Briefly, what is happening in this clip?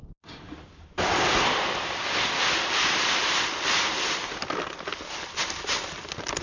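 Chickens clucking.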